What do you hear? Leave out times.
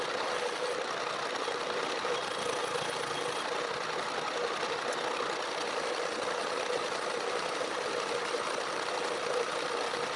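Metal lathe running, its cutting tool turning a section of steel drill pipe spinning in the chuck. A steady machining noise with one steady tone in it.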